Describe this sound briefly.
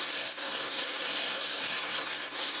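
Stick (MMA) welding arc crackling and hissing as a UONI-13/55 electrode is run on rusty steel on a DEKO 200 inverter welder.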